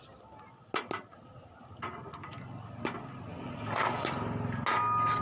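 Metal clatter from an iron sieve and pan: sharp knocks and clinks every second or so over a low scraping rustle, with a ringing metallic clang about four and a half seconds in.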